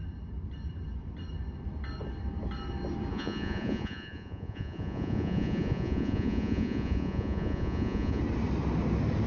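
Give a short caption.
Diesel freight train passing close by.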